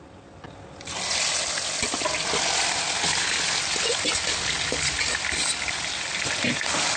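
Marinated chicken pieces dropped into hot oil in a kadai. Loud sizzling of deep frying starts about a second in and keeps going, with a few light knocks as a slotted steel spoon turns the pieces against the pan.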